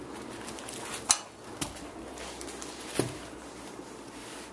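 Replica championship belt handled and turned over on carpet: a low rustle of handling with three sharp knocks, about a second in, just under two seconds in, and a little past three seconds.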